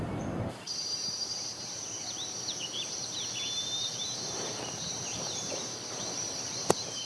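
Tropical garden ambience starting about half a second in: a steady high-pitched insect drone with many short bird chirps over it, and one sharp click about six and a half seconds in.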